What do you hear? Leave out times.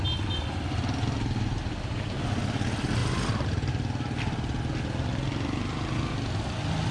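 Street traffic with motorcycles and other motor vehicles running and passing, a steady engine rumble throughout.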